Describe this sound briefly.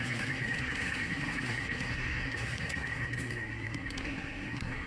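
Polaris 550 snowmobile's two-stroke twin engine running under way.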